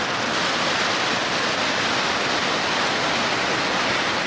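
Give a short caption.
Waterfall: a continuous, steady rush of falling water.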